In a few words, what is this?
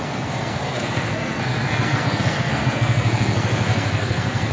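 motorcycle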